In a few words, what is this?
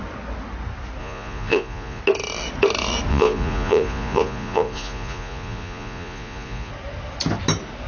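piston ring compressor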